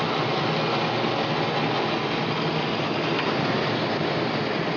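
A John Deere tractor's engine running steadily under load while its mounted snowblower churns through a snowbank and throws snow out of its chute, a loud, unbroken machine noise.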